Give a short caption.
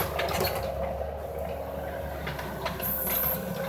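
Bobcat compact track loader's diesel engine running steadily under load with a constant pitched whine.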